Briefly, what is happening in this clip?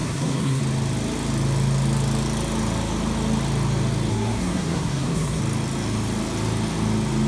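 Lawn mower engine running steadily, its pitch shifting slightly up and down now and then.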